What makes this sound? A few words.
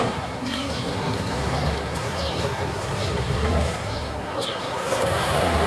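car engine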